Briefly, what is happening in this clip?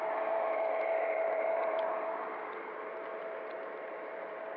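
O scale model train running, its electric motor and gears giving a steady whir over the rolling of the wheels on the track.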